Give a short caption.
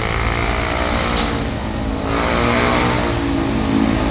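Steady rumble of diesel construction machinery and road traffic.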